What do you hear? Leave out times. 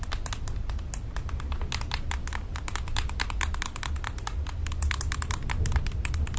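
Long fake acrylic nails tapping rapidly on the pink plastic cap of a heat protector bottle: a fast, steady patter of small clicks with a few brief pauses.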